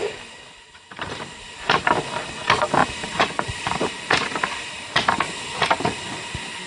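A blade chopping dry branches of a dead tree: six sharp strikes a little under a second apart, beginning about a second in, with lighter knocks between them, then a few faint knocks near the end.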